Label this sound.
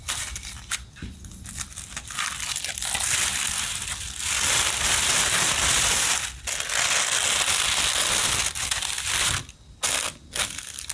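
plastic wrap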